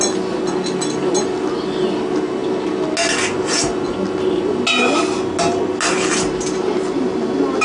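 A metal spoon clinking against a steel pot and a steel plate as boiled potatoes are scooped out and set down on the plate: a string of separate clinks and knocks, the loudest about two and a half seconds in and around four and a half to five and a half seconds in, over a faint steady hum.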